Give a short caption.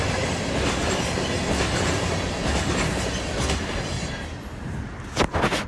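Norfolk Southern local freight train's cars rolling past, wheels clacking over the rail joints in a steady rhythm.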